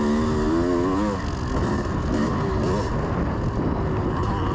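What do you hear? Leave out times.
1986 Honda CR500's single-cylinder two-stroke engine being ridden hard on a motocross track, its pitch climbing and dropping over and over as the throttle is opened and closed through the course.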